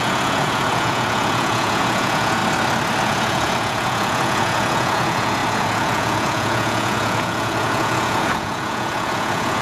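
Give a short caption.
International DT466 inline-six diesel engine of a 2006 International 4300 dump truck idling steadily.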